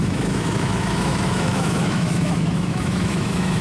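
An engine running steadily, an even low drone that does not change, with faint voices underneath.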